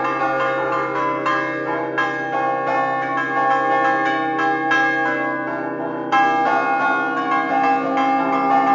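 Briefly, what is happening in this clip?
A peal of five church bells tuned in C, swung on wooden headstocks and rung by hand. The strikes come in quick, overlapping succession, each ringing on under the next, so the bells clang continuously.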